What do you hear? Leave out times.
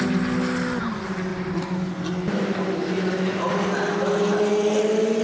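W Series Tatuus F3 race cars with turbocharged four-cylinder engines, accelerating past at full throttle.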